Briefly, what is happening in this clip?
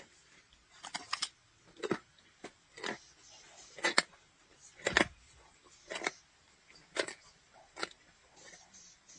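Lions feeding on a zebra carcass, crunching bone and chewing meat.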